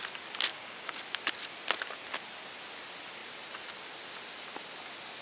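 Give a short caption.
Thin Bible pages being leafed through by hand: a scattering of soft paper rustles and flicks, picked up close by a clip-on microphone.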